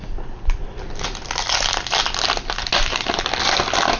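Foil wrapper of a hockey card pack crinkling as it is torn open by hand, with one sharp crackle about three seconds in.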